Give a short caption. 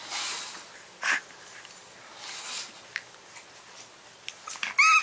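Old English Bulldog puppies giving short, high-pitched yelps. There is a faint one early.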